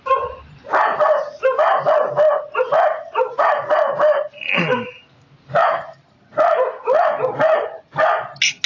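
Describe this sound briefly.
A dog barking over and over, in quick runs of short, loud barks with brief pauses between them.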